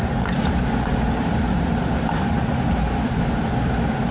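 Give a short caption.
A few faint, sharp little clicks of thin wire and seed beads against a metal hoop as the wire is handled and wrapped, over low room noise.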